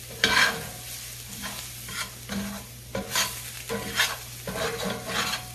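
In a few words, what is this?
stirring food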